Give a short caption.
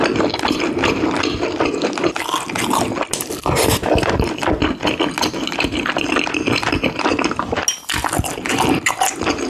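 Close-miked chewing of a person eating braised red sea bream with rice, full of small wet mouth clicks and bites.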